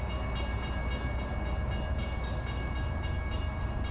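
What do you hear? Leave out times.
A train approaching out of sight over a steady low rumble.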